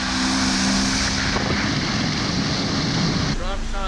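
Bass boat's outboard motor running at speed, a steady engine hum under the loud rush of spray off the hull and wind on the microphone. About three and a half seconds in it cuts off abruptly to a quieter scene where a voice begins.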